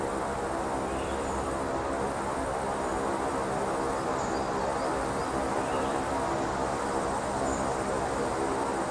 Utena, Lithuania, natural drone
some metallic gate guarding the road to the arboretum. I placed two micro mics into the tubes of the gates and...there was drone.